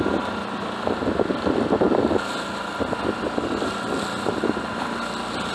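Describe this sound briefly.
6 HP Tohatsu outboard motor running steadily, pushing a small skiff through choppy water.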